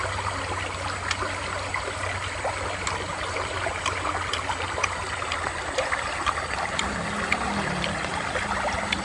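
Shallow stream running over stones, a steady babble with many small ticks of trickling water.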